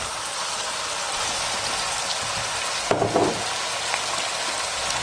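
Pork and vegetables frying in a pot, a steady sizzle, as diced raw potatoes are tipped in on top; a short clatter about two and a half seconds in.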